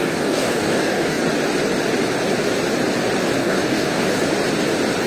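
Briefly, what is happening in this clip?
Steady rush of river water, an even noise without breaks.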